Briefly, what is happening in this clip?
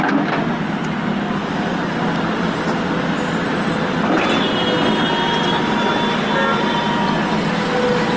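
Tata Hitachi EX200 excavator's diesel engine running steadily while it digs.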